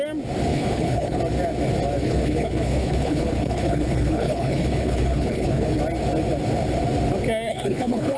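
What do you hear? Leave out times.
Loud, steady rush of air around a glider in flight, heard inside the cockpit, with indistinct wavering voice-like sounds under it.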